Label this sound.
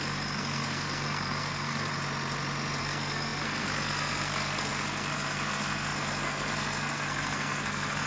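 diesel engine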